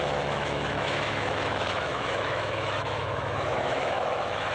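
A formation of piston-engined propeller aircraft flying low past: a Catalina flying boat with biplanes. There is a steady engine drone whose low hum gives way to a broader rush about two seconds in.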